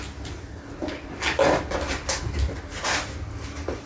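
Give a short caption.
Tape being torn and peeled off a small cardboard parcel box by hand.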